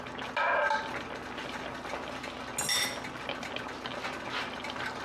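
Metal utensil clinking against cookware: a sharp clink at the start, another about a second later, and a brighter, higher ringing clink about two and a half seconds in, over a faint steady simmer.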